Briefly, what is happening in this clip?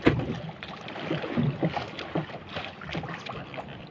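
Wind buffeting the microphone over open sea.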